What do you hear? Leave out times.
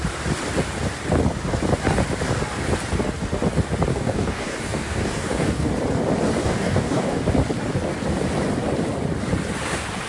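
Wind buffeting the microphone and water rushing past the hull of a moving fishing boat, over a steady low drone from the boat's engine.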